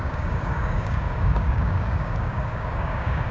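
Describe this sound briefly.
Open-air field ambience.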